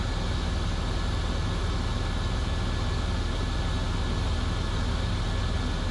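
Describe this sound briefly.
Helicopter in flight, heard from inside the cabin: a loud, steady deep drone of turbine engine and rotor, with a thin high whine running through it.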